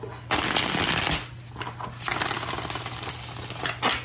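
A deck of tarot cards being shuffled by hand: a loud, dense flurry of card flicks lasting under a second near the start, then a longer, quieter run of shuffling in the second half.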